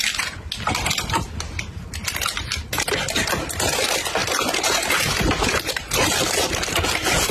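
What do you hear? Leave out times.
Close-up crinkling and rustling of plastic packaging as hands handle wrapped sweets, a mailer bag and a zip-lock plastic bag, made of many short crackles.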